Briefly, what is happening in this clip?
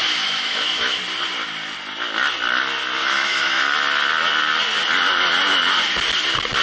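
Motocross bike's engine under hard race riding, its pitch climbing and dropping again and again as the throttle is opened and closed. Heard from a camera on the rider's helmet.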